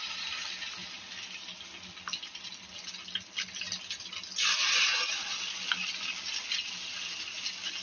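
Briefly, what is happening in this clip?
Egg, tofu and spring-onion batter sizzling in hot oil in a square metal pan.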